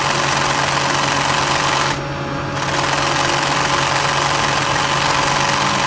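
Domestic sewing machine stitching steadily, pausing for about half a second a little past one and a half seconds in, then running again, as it sews a pintuck along a fold in the fabric.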